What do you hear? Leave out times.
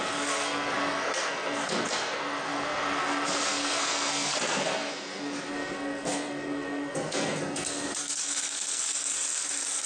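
Mechanized wire-fed arc welding of a steel pallet-rack beam.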